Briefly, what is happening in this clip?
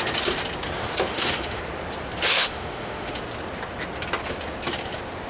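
Metal drawer slides and latches of a slide-out van kitchen as its stainless steel side tables are pulled out.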